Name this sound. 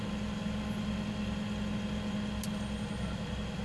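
garbage truck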